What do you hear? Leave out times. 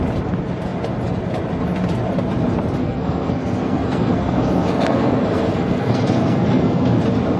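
Ride-on miniature train running along its track, heard from aboard its caboose: a steady, loud running noise with the clicking of wheels on the rails throughout.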